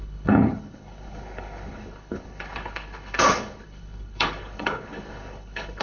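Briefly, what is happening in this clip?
Long hand plane taking strokes along a thin ramin strip, each stroke a rasping hiss of the shaving coming off; the slightly interlocked grain doesn't always sound the greatest under the plane.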